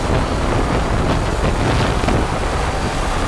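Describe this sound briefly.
Motorcycle engine running at a steady road speed, largely buried under heavy wind rushing over the camcorder's microphone.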